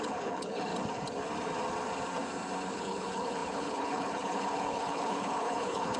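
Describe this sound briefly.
Electric cable winch switched on and running steadily, its motor whining as it pulls a load up a trailer ramp that the load would not climb on its own.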